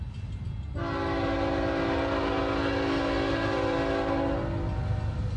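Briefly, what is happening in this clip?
Horn of an approaching freight train's lead diesel locomotive, a BNSF GE ET44AH, sounding a chord.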